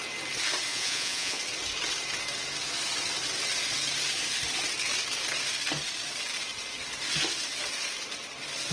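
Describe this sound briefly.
Shark upright vacuum cleaner running over carpet: a steady motor whine and rush of suction, with scattered crackles and clicks as grit and crumbs are sucked up.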